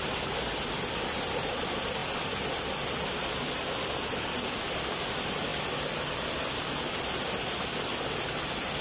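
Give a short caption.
Small waterfall, two thin streams splashing down a rock face into a shallow pool: a steady, unbroken hiss of falling water.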